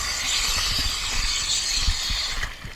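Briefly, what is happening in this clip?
Water splashing and sloshing against a dive float and a diver's gear at the surface, with low knocks throughout.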